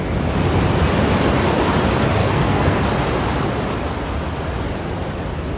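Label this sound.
ocean surf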